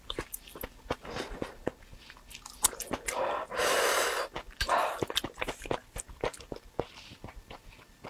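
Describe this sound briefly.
Close-miked eating sounds: wet chewing and smacking mouth clicks while eating soft chunks from a chili-oil stew.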